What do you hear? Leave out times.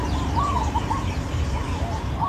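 Songbirds chirping, many short calls one after another throughout, over a steady low hum.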